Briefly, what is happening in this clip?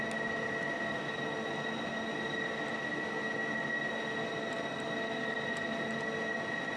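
Steady machine hum with a constant high whine from a powered-up CNC lathe standing idle with its spindle stopped. A few faint clicks of control-panel keys sound over it.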